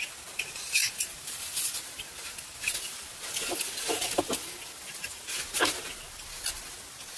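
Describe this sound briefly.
Whittling knife slicing short cuts into a block of butternut wood, each stroke a crisp scrape or click, coming at an irregular pace.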